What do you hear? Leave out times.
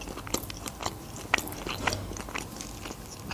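Close-miked biting and chewing of a slice of homemade pizza.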